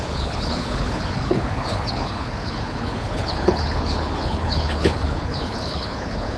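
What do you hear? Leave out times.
Street ambience: small birds chirping again and again over a low steady rumble, with three faint clicks.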